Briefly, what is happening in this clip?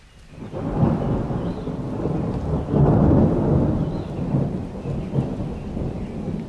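A roll of thunder.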